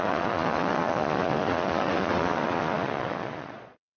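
A steady rushing noise with no clear tone or beat, fading out and dropping to silence about four seconds in.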